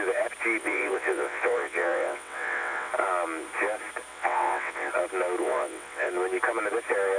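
A person talking over a radio link, the voice thin and narrowed, with a faint steady high-pitched tone behind it.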